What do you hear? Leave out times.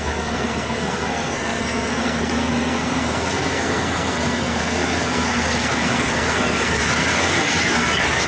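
JCB tracked excavator working.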